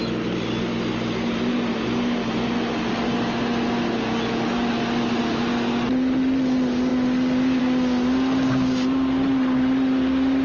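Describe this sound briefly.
Compact track loader's diesel engine running hard with a steady drone.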